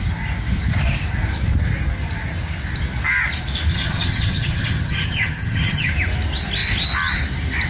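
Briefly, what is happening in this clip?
Outdoor birdsong.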